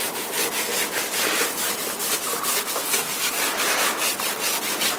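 Cotton T-shirt rag rubbed briskly back and forth over the oiled wooden top of an old sewing machine cabinet. The rag makes a fast run of soft swishing strokes, several a second, as it buffs off excess boiled linseed oil and streaks.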